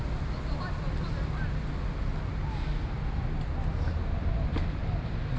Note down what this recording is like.
Holiday in the Park, Sitting in the park, Traffic Sound, Birds sound, Many people leave to go back to the traditional holiday southern hometown, Please turn up the volume a little. Binaural recordings, Sony PCM D100+ Soundman OKM II